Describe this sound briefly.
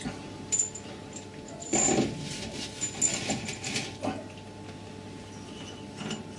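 Scattered metallic clinks and taps of hand tools and small fasteners against an air compressor's metal cylinder head as its head bolts are being removed.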